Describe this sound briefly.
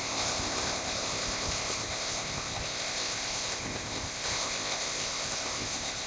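Loud, steady rushing of a fast-flowing, muddy river, with no let-up or separate events.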